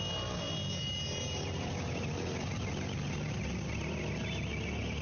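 Motorcycles and a quad bike riding past in a parade, their engines running with a steady low rumble. A high, steady tone sounds over them for the first two seconds or so.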